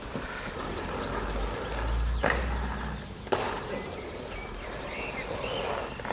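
Inline skate wheels rolling on asphalt, with sharp clacks of the skates striking and landing during a trick on a wooden box; the loudest clack comes a little past halfway, with a quick cluster near the end.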